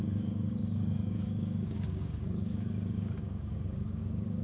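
A small engine hums steadily underneath, dipping briefly about one and a half seconds in. Over it come a few short, high squeaks from young macaques as they wrestle.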